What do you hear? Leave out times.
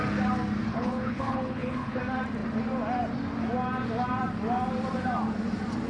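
Street stock race cars running around a dirt oval, engines droning steadily and swelling louder as the pack passes close, with voices mixed in.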